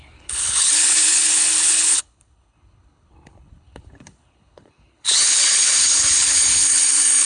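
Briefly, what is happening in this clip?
Cordless brushless drill/driver backing out the screws of an old RV door lock.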